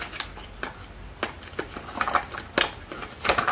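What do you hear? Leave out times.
Plastic wrapping on a small cardboard bronzer box being picked at and peeled by fingers: scattered clicks and crinkles.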